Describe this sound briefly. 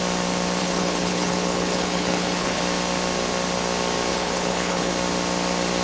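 Steady electrical mains hum, several tones stacked together, over a constant hiss, with no other sound.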